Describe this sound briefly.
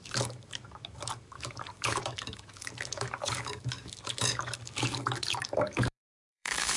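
Hands squeezing and kneading wet slime, close-miked: squelching with a dense run of small pops and crackles as air bubbles burst.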